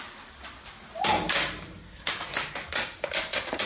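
Toy flying butterfly released by hand and fluttering through the air, with a loud sharp clatter just over a second in, then a run of irregular quick clicks and taps as it flaps and comes down onto a wooden floor.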